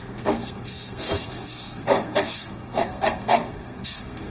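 Pencil drawing on paper: a string of short, faint scratching strokes as lines are sketched in.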